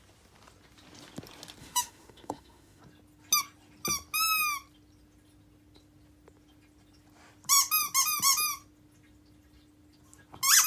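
Rubber pig squeaky toy squeezed in a Siberian husky's mouth, squeaking in short bursts: a couple of squeaks about three and a half seconds in, a quick run of squeaks around eight seconds, and another cluster near the end.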